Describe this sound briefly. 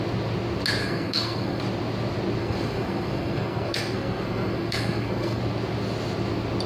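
About six sharp plastic clicks at uneven intervals as a stroller's front swivel-wheel unit is pushed onto its leg and its clip worked, over a steady fan hum.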